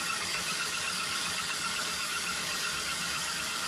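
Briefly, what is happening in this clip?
Myford lathe running with a large flat-bottom drill, held in the tailstock, cutting into a workpiece turning in the chuck. The cut makes a steady high-pitched whine over the machine's running noise.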